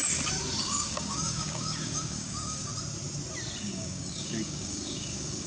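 Outdoor woodland ambience: faint bird chirps and calls over a steady background of insects, after a brief loud rustle of dry leaves and ground litter at the very start.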